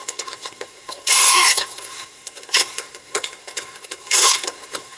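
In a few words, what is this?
power screwdriver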